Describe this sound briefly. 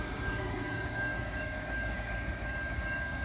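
Adelaide 3000-class diesel railcars running at the platform with a steady low engine drone.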